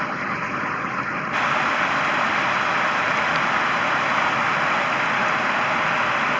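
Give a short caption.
Creek water rushing over rocks, a steady hiss.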